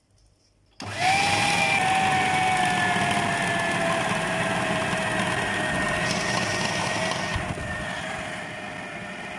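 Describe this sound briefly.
Kenwood food processor motor running as it mixes flour, oil and hot water into tortilla dough.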